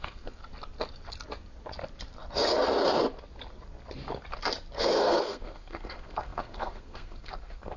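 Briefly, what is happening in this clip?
Close-miked eating of spicy noodle soup: wet chewing and mouth clicks throughout, with about half a dozen louder, longer slurps as noodles are drawn in from the chopsticks.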